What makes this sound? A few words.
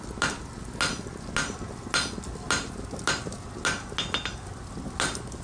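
hammer on anvil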